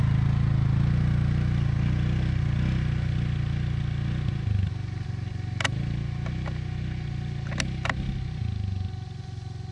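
Polaris Ranger side-by-side's engine running as it drives away, its low rumble fading and dropping off about nine seconds in. Three sharp clicks in the second half.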